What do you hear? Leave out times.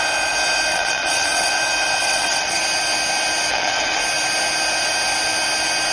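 Craft heat gun running steadily, a constant blowing rush with a thin steady whine.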